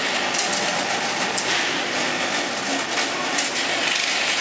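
Chocolate-making machinery running loudly and steadily, a continuous clattering noise with many small clicks through it.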